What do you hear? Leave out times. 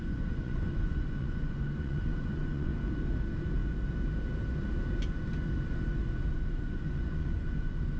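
Steady cabin noise inside a Boeing 737-700 airliner, its CFM56-7B jet engines running.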